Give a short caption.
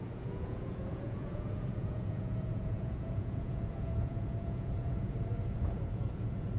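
Boeing 787 Dreamliner jet engines heard inside the cabin, spooling up as the takeoff roll begins.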